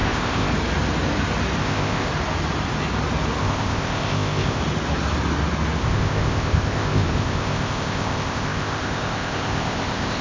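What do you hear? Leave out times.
Steady road traffic on a busy city street: cars and buses passing as a continuous deep rumble.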